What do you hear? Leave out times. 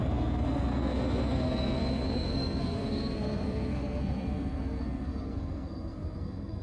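Czech 'Brejlovec' diesel locomotive hauling passenger coaches past.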